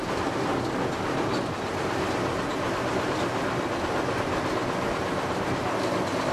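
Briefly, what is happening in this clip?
Ruston & Hornby diesel locomotive running steadily under way, heard from inside the cab, with the wheels clicking over the rail joints.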